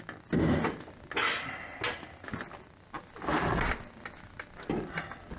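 Irregular metal clinks and knocks, with some rustling, as hands work a backhoe's main hydraulic pump and its fittings into place overhead. The two loudest knocks come about half a second in and near three and a half seconds in, with lighter ticks between them.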